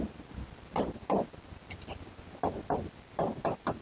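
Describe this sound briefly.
Writing on a board: faint, irregular clusters of short taps and knocks, some bunched closely, with brief gaps between.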